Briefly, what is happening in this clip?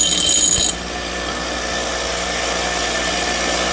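Bench grinder wheel grinding the edge of an old rusty hatchet.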